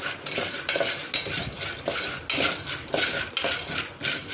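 A spoon stirring raw popcorn kernels in oil around an aluminium pressure-cooker pot, scraping the metal bottom with the kernels rattling, about two to three strokes a second.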